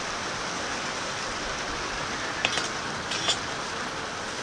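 Steady, even hiss of water, from rain and running creek water, with two faint clicks about two and three seconds in.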